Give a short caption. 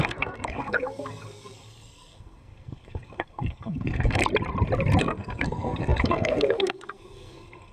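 Scuba diver's breathing underwater.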